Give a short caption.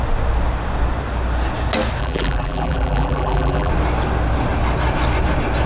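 Three shots from a 60-inch, 53-pound Toelke Whistler longbow, each a sharp snap of the string on release.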